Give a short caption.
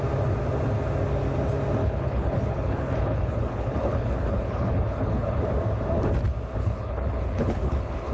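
Car on the move: steady engine and road noise.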